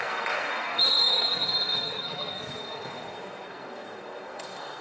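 Two sharp volleyball strikes in quick succession, then about a second in a single high, steady blast of a referee's whistle, the loudest sound, that rings on in the sports hall and fades over the next two seconds.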